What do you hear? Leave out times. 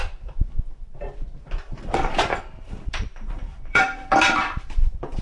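Wooden boards being handled on a clamping workbench.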